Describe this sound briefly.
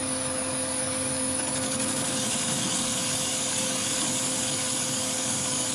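Chinese mini lathe running steadily under power, with the motor-driven compound slide feeding a turning tool along a long taper in mild steel.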